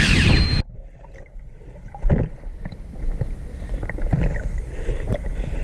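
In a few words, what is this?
motor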